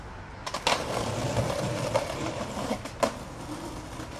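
Skateboard wheels rolling over a concrete sidewalk, a steady rumble, with sharp clacks of the board as the skater steps on and pushes off, another clack about three seconds in, and a louder clack right at the end.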